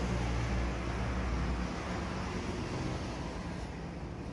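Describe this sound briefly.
Road traffic going by, motorbike engines rising and fading as they pass.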